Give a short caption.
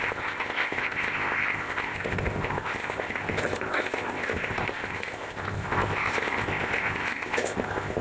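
Bicycle riding over a rough, grassy forest track: a steady, uneven rumble of tyres on the ground, with frequent knocks and rattles from the bike over bumps.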